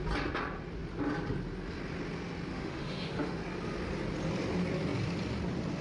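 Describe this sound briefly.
Steady rumble of street traffic, with a handful of sharp metal knocks as an engine block is loaded onto a steel hand cart.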